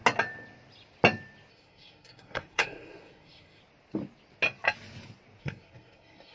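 Dinner plates clinking as they are lifted off a stack and set down one by one on the table: a series of sharp clinks, a few with a short ring.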